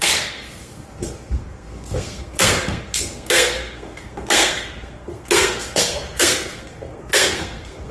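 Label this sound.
hand tool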